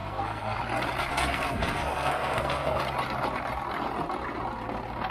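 Vermeer RTX450 ride-on trencher running steadily as its digging chain cuts a trench through soil: a constant engine hum under a gritty, rattling churn of chain and earth.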